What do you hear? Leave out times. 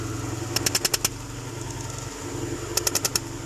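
Car engine running slowly, close by, with a steady low hum, broken a few times by short bursts of rapid clicking or crackling.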